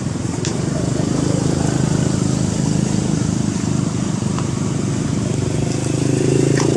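A motor vehicle engine running steadily, growing louder near the end.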